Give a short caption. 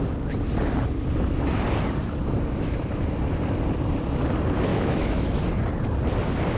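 Wind buffeting the microphone while on the move, with a vehicle's engine running steadily underneath.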